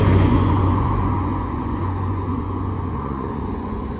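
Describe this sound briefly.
A car passing by on the road.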